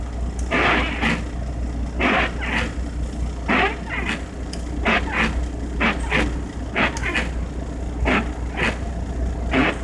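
A semi-truck's four-way hazard flasher clicking on and off, often in pairs, about once a second, over the steady low hum of the idling diesel engine. The hazards are still switched on.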